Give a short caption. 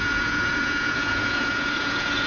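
CNC machining center running a hole-drilling program: a steady high spindle whine.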